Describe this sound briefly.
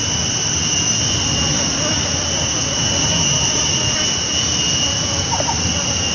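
Steady chorus of insects, several high continuous trills at different pitches sounding together and swelling slightly in level.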